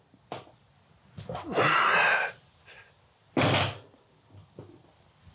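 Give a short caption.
A loaded barbell being deadlifted.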